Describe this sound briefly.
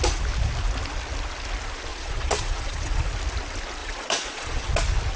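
Axe chopping into the limbs of a downed tree.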